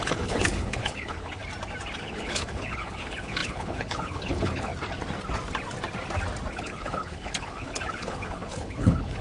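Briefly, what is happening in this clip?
A flock of young quails chirping and peeping.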